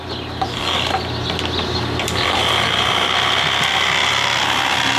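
Small motor of a battery-powered toy blender running steadily while water spins in its plastic jar; about two and a half seconds in, a louder swishing of the churning water joins the motor hum.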